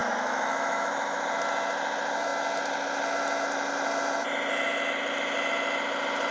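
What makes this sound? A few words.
RC dozer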